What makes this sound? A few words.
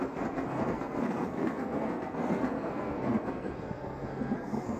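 bullet train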